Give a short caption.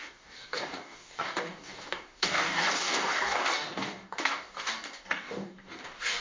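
A shovel scraping through wet limecrete mix in a wheelbarrow as it is scooped out and thrown into a floor void.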